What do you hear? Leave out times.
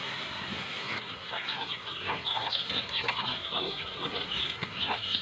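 A flock of poultry calling all at once.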